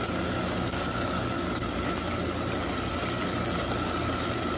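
A steady mechanical hum with a thin constant whine, over faint sizzling from a pan of onion-tomato masala as diced carrots, beans and potatoes are tipped in, with a few soft ticks.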